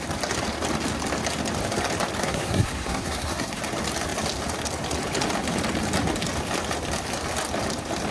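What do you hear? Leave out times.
A fishing boat's engine running steadily under a constant wash of noise.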